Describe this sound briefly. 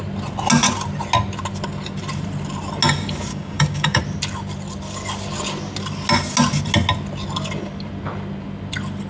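Metal spoon clinking against a glass bowl while scooping powdery freezer frost.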